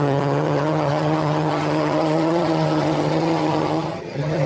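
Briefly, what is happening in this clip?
Quadcopter drone's motors and propellers buzzing with a steady multi-tone whine.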